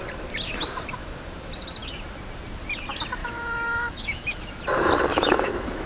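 Young chickens peeping in short high chirps, with one longer held call about halfway. Near the end comes a loud burst of wing flapping as a young chicken flies off the top of the wire cage.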